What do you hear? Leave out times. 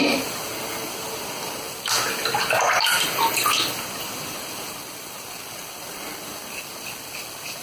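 Wilkinson Sword double-edge safety razor scraping through lathered stubble in short, crackly strokes.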